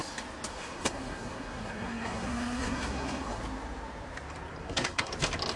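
Steady rumble and rush of a handheld camera on the move, then a quick run of sharp knocks and clicks near the end as the front door is reached and opened.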